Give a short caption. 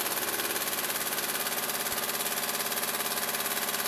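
Air impact wrench hammering continuously through a half-inch universal impact socket into a torque tester, a rapid, even rattle of blows.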